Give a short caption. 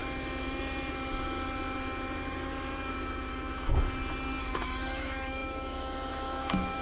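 Kärcher WV6 Plus battery window vacuum's suction motor running with a steady whine as its squeegee is drawn over the wet glass, with a few light knocks.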